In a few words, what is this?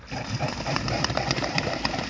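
swan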